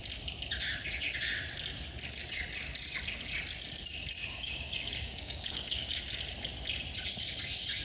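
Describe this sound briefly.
A flock of swiftlets twittering: a dense, continuous chatter of many short, high chirps overlapping one another.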